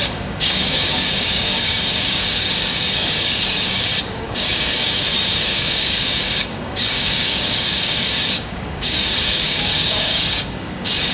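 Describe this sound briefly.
TIG (gas tungsten arc) welding arc on a 316 stainless steel tube.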